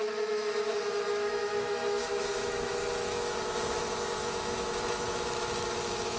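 ZMR250 mini quadcopter's Sunnysky 2204 brushless motors and propellers whining steadily in flight, the pitch wavering slightly with throttle, over a rushing of air.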